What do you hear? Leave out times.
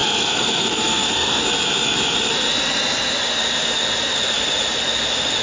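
Craftsman brushless hammer drill in drill mode on speed one, driving a 1.5-inch spade bit into a wooden beam.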